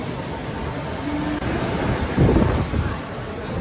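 Steady rushing wind noise on a phone microphone, with a louder low gust about two and a half seconds in, over the murmur of a crowd.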